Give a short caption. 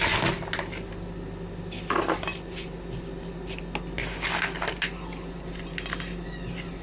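Croissant pieces placed and pressed by hand into a round aluminium baking dish: a few scattered light rustles and taps against the pan, over a faint steady hum.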